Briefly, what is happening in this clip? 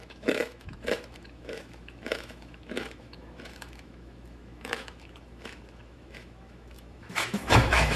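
Crispy skin of deep-fried pork belly (lechon kawali) crunching in a series of separate sharp crunches.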